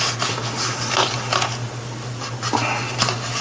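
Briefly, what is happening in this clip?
Hands rubbing and smoothing a paper panel onto cardstock, pressing the freshly glued layer flat. A few faint paper clicks come first.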